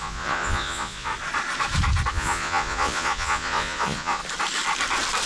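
A dog panting quickly and rhythmically, with a dull low thump about two seconds in.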